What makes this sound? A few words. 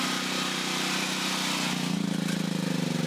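generator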